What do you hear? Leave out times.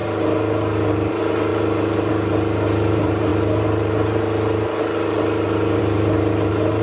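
Racing speedboat Predator's engine running at a steady speed.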